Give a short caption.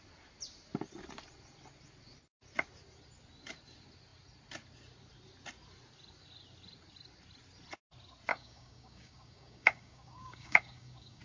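Knife chopping green bananas into slices on a wooden cutting board.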